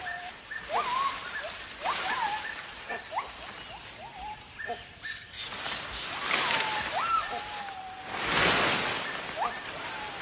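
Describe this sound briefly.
White-handed gibbon calls.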